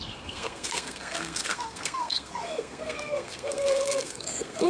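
Giant schnauzer puppy whining: a series of short, thin, falling whimpers, then a louder wavering whine near the end.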